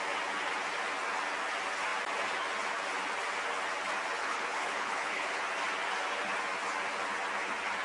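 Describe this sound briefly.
Large audience applauding steadily: a dense, even clatter of many hands clapping.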